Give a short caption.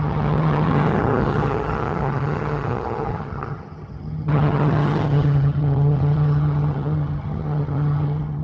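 Porsche 911 (993) air-cooled flat-six engine accelerating and changing gear as the car drives along a winding road, heard across several cut shots.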